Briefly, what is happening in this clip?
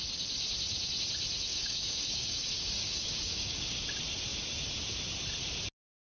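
Steady high-pitched drone of a summer insect chorus, with a few faint short chirps.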